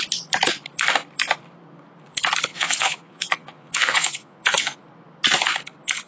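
Typing on a computer keyboard: quick runs of sharp keystrokes with short pauses between them, and a longer pause about one and a half seconds in.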